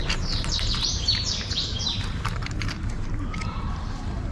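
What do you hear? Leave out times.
Small birds chirping in two runs of quick, falling high notes.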